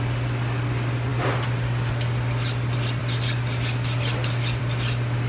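Knife being honed on a honing steel: a quick run of metal-on-metal scraping strokes, about five a second, starting about two and a half seconds in, with two more strokes near the end.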